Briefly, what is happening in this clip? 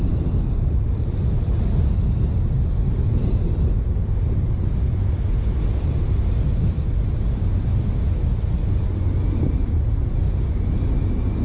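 Steady wind rumble on the microphone with road noise from a moving car.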